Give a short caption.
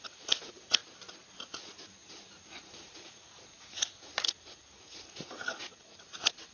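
Dressmaking shears cutting knit fabric on a tabletop: irregular, sharp snips and clicks of the blades, a few of them louder than the rest.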